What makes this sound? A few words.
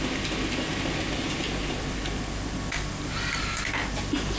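clicks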